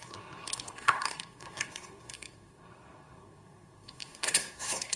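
Snap-off craft knife cutting through cardstock along a steel ruler: a few light clicks and scrapes, then a louder scratchy rasp of the blade through the card near the end.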